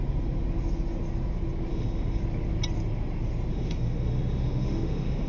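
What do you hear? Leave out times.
Steady low rumble of a car, heard from inside its cabin.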